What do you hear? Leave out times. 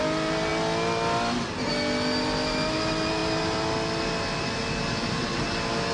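Racing car engines heard from inside the cockpit, across cut clips.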